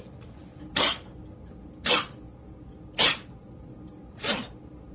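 Kitten sneezing five times in a row, about once a second.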